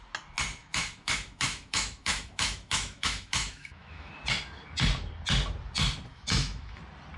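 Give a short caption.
Hammer tapping on a seized gudgeon (wrist) pin in a two-stroke jet ski engine's piston to drive it out.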